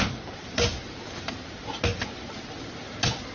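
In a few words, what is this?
knocks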